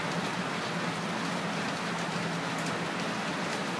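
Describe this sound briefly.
Steady background hiss with a faint low hum and scattered light ticks.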